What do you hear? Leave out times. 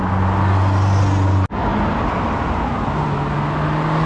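A string of cars accelerating past on a wet road, with tyre hiss. The engine notes climb and drop back as they change gear, and the sound breaks off and restarts several times.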